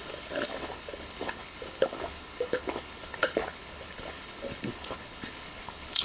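Person drinking Welch's soda from a glass: a run of soft gulping and swallowing sounds, then a loud, breathy exhale of about half a second near the end.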